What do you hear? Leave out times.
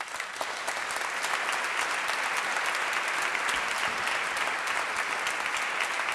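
Audience applauding: many hands clapping together.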